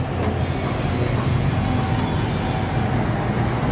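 Steady low rumble of a gas burner under a wok, mixed with street traffic. A short metal clink comes about half a second in as the wok's metal lid is lifted off.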